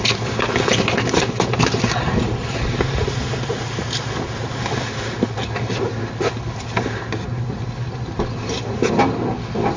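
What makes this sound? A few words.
people boarding car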